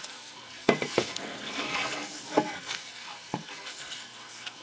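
Savannah monitor biting and mouthing a hard-boiled egg from a bowl: about four sharp knocks and clatters, with rustling, chewing noise in between.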